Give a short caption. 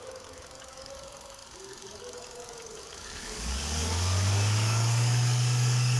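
2011 Hyundai i20 engine idling.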